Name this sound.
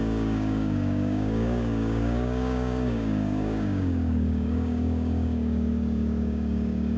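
engine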